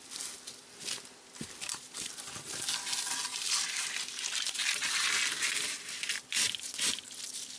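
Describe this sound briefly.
Dry dead branches and twigs rustling, cracking and snapping as they are gathered and dragged through the forest undergrowth, with irregular sharp snaps throughout and two longer spells of dense rustling.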